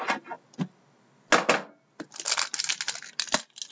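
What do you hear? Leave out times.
Hands opening a cardboard box of trading cards and handling the metal tin inside it on a wooden desk: an uneven string of sharp clicks and knocks, with bursts of scraping, rustling noise.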